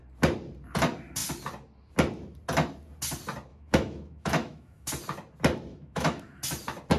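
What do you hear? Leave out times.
Chiropractic SI-joint adjustment: quick hand thrusts on the pelvis make the padded adjusting table thump sharply. A few single thumps come first.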